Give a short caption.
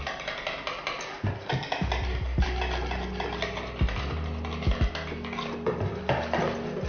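Wire whisk beating a thin flour-and-ice-water batter in a plastic bowl: a rapid, continuous run of ticking and scraping as the wires hit the bowl and slosh through the liquid.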